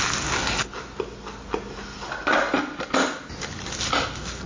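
A loud crunch lasting about a second as teeth bite into a crispy deep-fried roll. Then several sharp plastic clicks and knocks as the clear plastic bowl of a Hamilton Beach food processor is set and locked onto its base.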